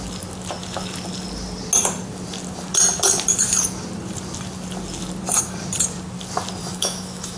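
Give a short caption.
A metal fork tossing sauced noodles in a glass mixing bowl: scattered clinks of metal against glass.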